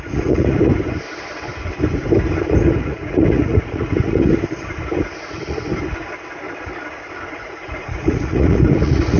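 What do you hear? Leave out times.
Wind buffeting the phone's microphone in irregular gusts, over the steady running of a parked car's idling engine.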